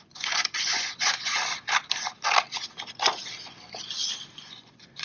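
Scissors cutting strips from a sheet of red paper: a run of irregular snips with the paper rustling as it is handled.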